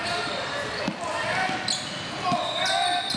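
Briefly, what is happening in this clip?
Basketball game sounds in a gym: a ball bouncing on the hardwood, players' footfalls and indistinct shouting from players and spectators, all echoing in the hall.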